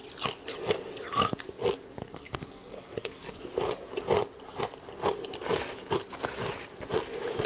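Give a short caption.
Crushed ice crunching and cracking between teeth as it is bitten and chewed, picked up close by a clip-on microphone.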